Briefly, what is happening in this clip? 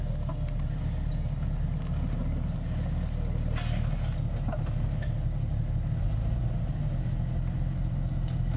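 Off-road Jeep engine running low and steady at crawling speed on a steep dirt descent, with a few sharp clicks.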